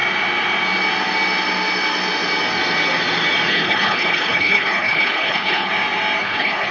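Loud, unbroken wall of amplified drone from a band playing live: many held tones over a dense, noisy wash, with no beat or breaks.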